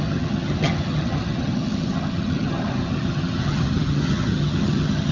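Diesel engine of a Volvo long-reach tracked excavator running steadily under load as the machine swings and raises its arm, with a single sharp click about half a second in. The engine note rises slightly in the second half.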